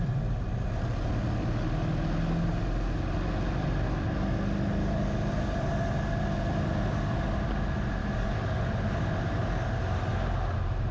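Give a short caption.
2015 Harley-Davidson Dyna Low Rider's air-cooled Twin Cam 103 V-twin running hard on track. Its pitch rises and falls several times as the rider works the throttle through corners and a straight.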